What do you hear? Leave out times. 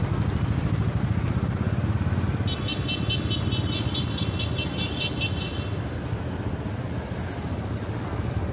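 Busy city street traffic on wet pavement.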